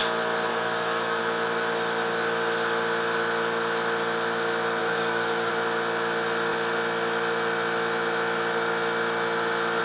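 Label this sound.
motor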